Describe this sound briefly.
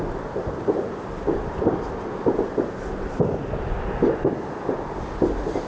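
Distant fireworks display.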